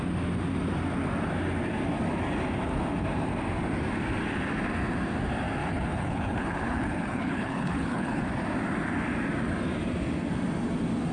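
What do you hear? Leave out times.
Dash 8 Q400 turboprop at takeoff power, a steady propeller-and-engine drone as it rolls and climbs away.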